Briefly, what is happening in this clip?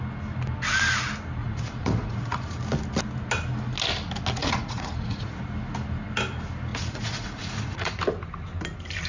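Kitchen handling sounds: scattered clicks and rustles of plastic wrap and rice.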